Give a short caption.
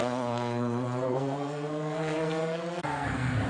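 Hill-climb race cars' engines revving hard under full acceleration. The pitch climbs through each gear and falls back at each shift, in several short passes that break off abruptly.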